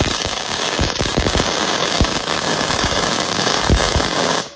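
MIG welding arc from an Arc Captain MIG 200 inverter welder burning on steel plate: a steady crackling hiss with scattered sharp pops. It cuts off suddenly near the end as the arc is broken.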